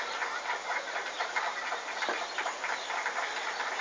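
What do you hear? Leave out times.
Heavy rain falling, a steady dense patter of many small drops.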